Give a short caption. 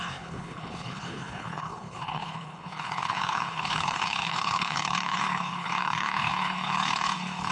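Yamaha YFZ450 quad's single-cylinder four-stroke engine running.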